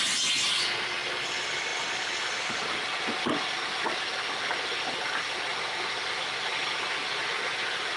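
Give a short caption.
Table saw running with a steady hiss and irregular scraping as the sled and aluminum are worked past the blade.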